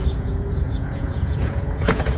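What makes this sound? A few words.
plastic clips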